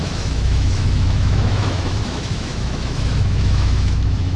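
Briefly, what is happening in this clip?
Strong wind buffeting the microphone.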